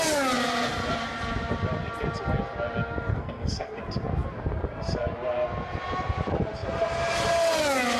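Two Formula 1 cars with 1.6-litre turbo V6 engines at high revs pass close by, the first about half a second in and the second about seven and a half seconds in. Each engine's pitch drops sharply as the car goes past.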